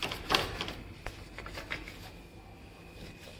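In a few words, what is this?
scrubbing brush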